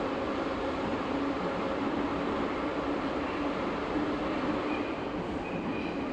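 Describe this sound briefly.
Moscow Metro train running between stations, heard inside the carriage.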